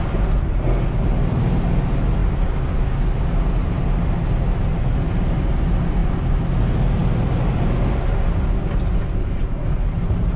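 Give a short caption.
1950 Ford F2 pickup's flathead V8 pulling on the road, heard from inside the cab along with road noise.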